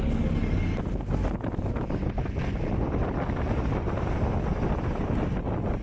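Wind buffeting the microphone on a moving vehicle, a loud, steady rush, with the vehicle's engine and road noise running underneath.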